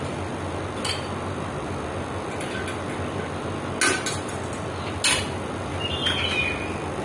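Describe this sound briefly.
Clicks and knocks of plastic and metal standing-fan parts being handled and fitted together.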